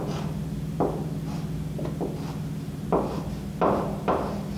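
Chalk tapping and scratching against a chalkboard as short tick marks are drawn: six or seven brief, sharp taps at uneven intervals, about a second apart.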